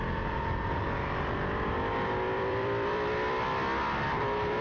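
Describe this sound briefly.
Ducati 1199 Panigale's Superquadro V-twin engine running hard, heard from on board the bike.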